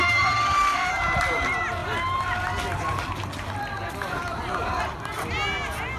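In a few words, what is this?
shouting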